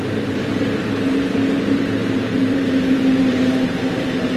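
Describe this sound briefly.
Steady low mechanical drone of a running engine, its main hum sinking slightly in pitch.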